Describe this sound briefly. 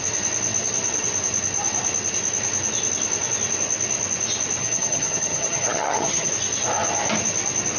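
A cricket trilling steadily in fast, even pulses. There are a few soft scrapes and clicks of a spatula spreading cream on a cake plate.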